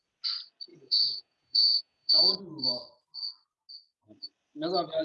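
An insect, cricket-like, chirping in short repeated chirps at one high pitch, about two a second. A man's voice speaks briefly in the middle and again near the end.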